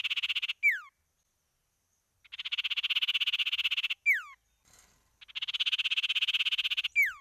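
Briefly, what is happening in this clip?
Common iora (cipoh) calling.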